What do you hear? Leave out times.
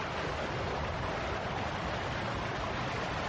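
Steady rushing noise of wind on the microphone.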